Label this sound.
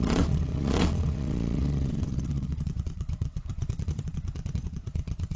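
motorcycle engine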